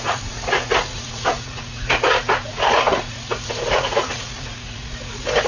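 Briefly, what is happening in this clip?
Aerosol degreaser can spraying onto a stovetop.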